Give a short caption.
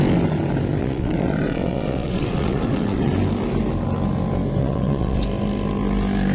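Several small street motorcycles running and revving as riders pull wheelies past, engine pitch rising and falling as the bikes pass.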